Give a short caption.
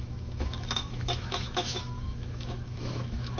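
Plastic poker chips clicking and clinking as they are stacked and riffled on a wooden table.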